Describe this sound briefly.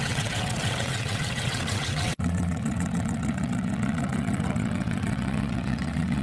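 Rat rod engines running as the trucks drive slowly past, first one with open exhaust headers.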